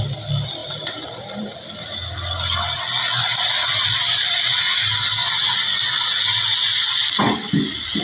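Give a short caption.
Wooden spatula stirring and scraping minced beef in a non-stick pan while it sizzles.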